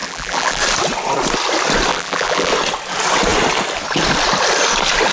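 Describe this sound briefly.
Footsteps on rock and rustling through dry twigs and brush, with scattered light clicks over a steady hiss of flowing river water.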